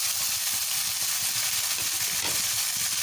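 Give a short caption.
Chopped tomatoes sizzling in hot oil with onions and garlic in a frying pan, a steady hiss. A spatula stirs them, scraping against the pan a few times.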